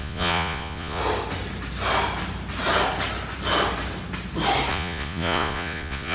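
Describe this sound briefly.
A man breathing hard from exertion.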